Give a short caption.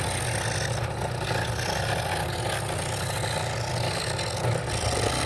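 Scroll saw running, its fine blade cutting through thin wood. The sound drops out suddenly for brief moments several times.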